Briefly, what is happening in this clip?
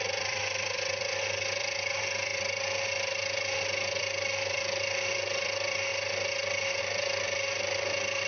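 Small bench metal lathe running.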